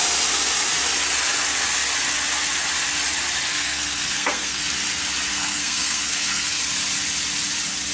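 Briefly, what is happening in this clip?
Butter and brown sugar rum sauce sizzling loudly in a hot sauté pan as it is stirred with a spatula, the rum just added. The sizzle eases slowly.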